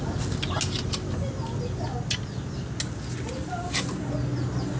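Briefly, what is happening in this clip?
Irregular sharp metallic clicks and taps of a hand tool working on a mini van's front steering knuckle and hub, over a steady low hum.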